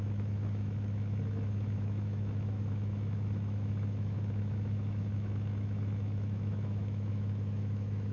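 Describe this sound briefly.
Light propeller aircraft engine droning steadily in flight.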